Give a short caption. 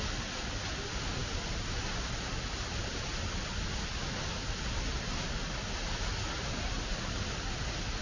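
Steady rushing noise with a deep rumble underneath, unbroken throughout.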